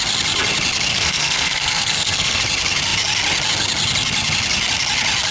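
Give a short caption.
Battery-powered toy bird's small electric motor whirring steadily as its plastic wings flap while it circles on a thread.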